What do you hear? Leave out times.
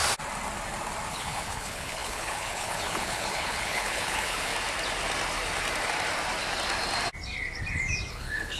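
Hornby OO-gauge model train running along garden track.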